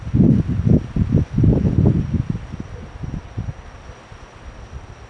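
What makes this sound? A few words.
microphone buffeting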